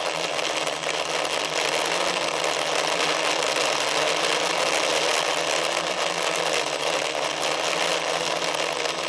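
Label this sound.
motor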